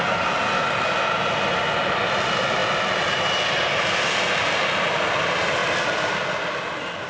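F-35B fighter jet hovering, its jet engine and lift fan giving a loud, steady roar with a high whine on top. The sound fades out briefly near the end and swells back in.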